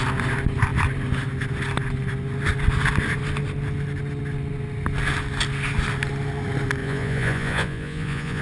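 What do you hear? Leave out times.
Polaris Indy Widetrak two-stroke snowmobile engine running steadily while hauling six riders.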